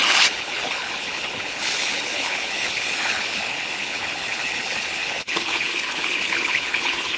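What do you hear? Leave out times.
Fish frying in hot oil in a wok, sizzling.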